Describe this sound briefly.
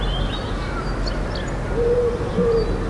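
A pigeon cooing in about four phrases of several soft, low, repeated notes, with faint small-bird chirps and twitters behind it.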